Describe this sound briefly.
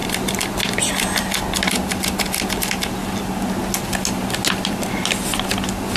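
Silicone spatula mashing and scraping wet cat food on a small ceramic dish.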